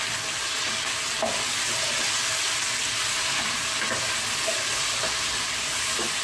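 Drumstick (moringa pod) pieces, onion and green chillies sizzling in hot oil in a pot while being stirred with a spatula. The spatula knocks against the pot a few times, loudest about a second in.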